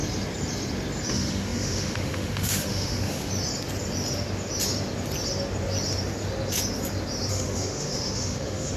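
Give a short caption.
Small birds chirping over and over over a steady low hum.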